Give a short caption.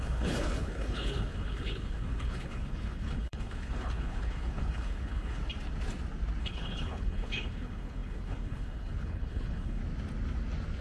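Street traffic heard while walking: cars and a pickup passing over a steady low rumble.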